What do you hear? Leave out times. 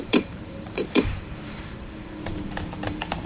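Typing on a computer keyboard.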